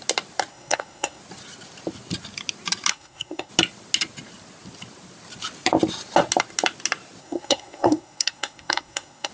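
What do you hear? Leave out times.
Irregular small clicks and knocks of hands fitting a circuit board into a walnut box and turning small screws with a hand screwdriver.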